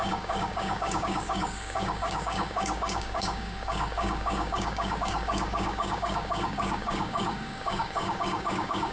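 Stepper motor of a CNC router's Z axis driving its ball screw during short jog moves. It sounds as a rapid, even pulsing whir, about five pulses a second, over a steady low hum.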